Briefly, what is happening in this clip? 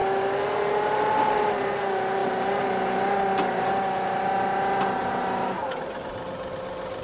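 John Deere 2038R compact tractor's three-cylinder diesel engine running steadily in low range as its loader works a pile of soft dirt.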